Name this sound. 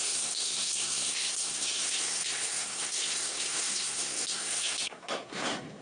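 water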